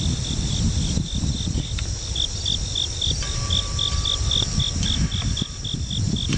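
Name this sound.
cricket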